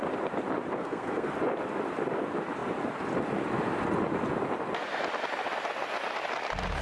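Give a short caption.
Steady rushing wind and road noise from driving, with wind buffeting the microphone.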